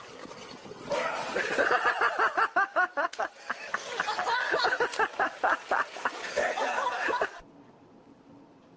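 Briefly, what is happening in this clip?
A person laughing hard in rapid, repeated bursts.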